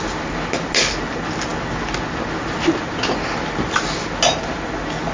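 Tea things being handled: two sharp clinks, one right at the start and a louder one about half a second in, then a few lighter taps and clinks of cup and tea steeper.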